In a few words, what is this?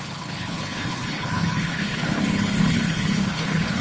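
tractor engine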